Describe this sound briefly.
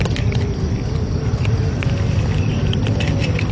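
Several cats crunching dry kibble from a metal plate: a dense run of irregular crunches and clicks.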